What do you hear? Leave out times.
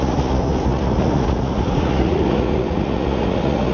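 Motorcycle riding along at road speed: wind rushing over the bike-mounted microphone with the engine running underneath, its pitch sliding up and down with the throttle.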